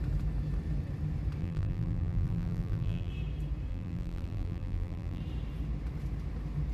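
Steady low rumble of car traffic, with two faint, short high-pitched tones a couple of seconds apart.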